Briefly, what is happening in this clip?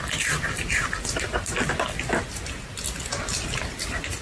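Pomeranian dog chewing a soft dog-treat green onion pancake close to the microphone: a long run of irregular wet clicks and smacks.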